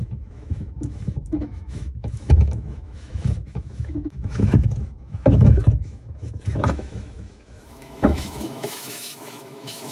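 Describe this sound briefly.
Irregular knocks, clunks and rattles of hand tools and plastic water hoses as hose clamps are loosened and the hoses are worked off an RV fresh water tank.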